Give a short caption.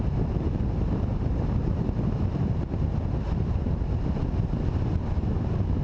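Motorcycle riding at road speed: a steady rush of wind on the GoPro's microphone, with the engine running underneath.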